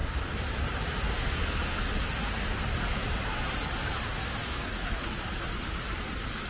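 Steady heavy rain falling on an umbrella held overhead, with a low rumble underneath.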